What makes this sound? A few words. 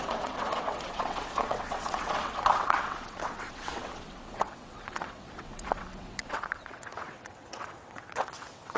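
footsteps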